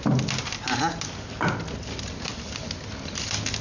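A man's short soft vocal bursts, like a chuckle, three times in the first two seconds, over faint scattered crackles and clicks.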